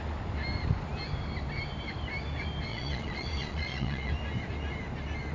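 Small birds chirping, many short high chirps in quick succession, over a steady low background rumble, with a brief low bump about half a second in.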